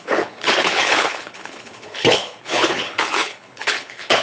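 Plastic model-kit parts being handled: a series of rustling, clattering bursts with a sharp clack a little past the halfway point.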